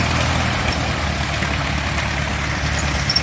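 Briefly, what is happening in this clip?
Ford Model T tractor's four-cylinder engine running steadily at low speed as the tractor drives slowly along.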